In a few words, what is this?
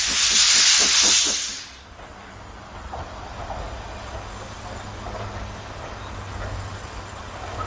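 steam locomotive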